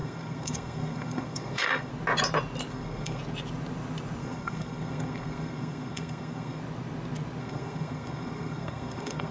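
Metal lock-picking tools clinking: one sharp clink about one and a half seconds in, then a quick run of lighter clinks, then only faint ticks over a low steady hum.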